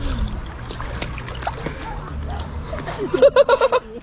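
River water running and splashing around stepping stones. Near the end, a short burst of rapid laughter close to the microphone is the loudest sound.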